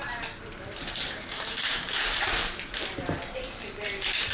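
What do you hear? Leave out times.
Chromium trading cards handled one after another: cards slid off a stack, flipped and set down, giving a run of irregular swishes and light clicks.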